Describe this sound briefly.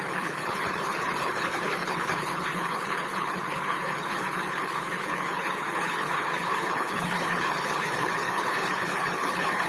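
Vertical milling machine running steadily.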